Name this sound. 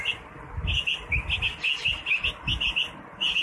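bird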